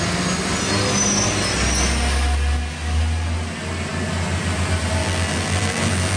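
Stadler GTW (ATR 126) diesel multiple unit pulling out of the station, its diesel engine running under load with a deep hum that throbs in pulses from about halfway through. A brief high squeal is heard about a second in.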